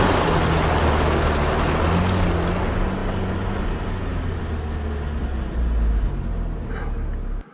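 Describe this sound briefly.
Chevrolet Niva engine pulling under load through a deep flooded puddle on a forest track, over a steady rushing and splashing of water against the body.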